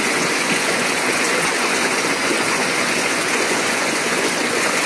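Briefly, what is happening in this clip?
Steady rush of running water from a forest stream, even and unbroken.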